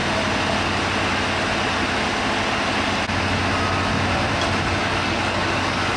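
Steady low mechanical drone with a constant hum, unchanging throughout.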